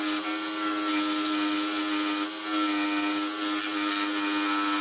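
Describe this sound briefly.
Pégas 21-inch scroll saw running and cutting through a thick wooden disc with a fine fretsaw blade: a steady motor hum under the rasp of the reciprocating blade in the wood.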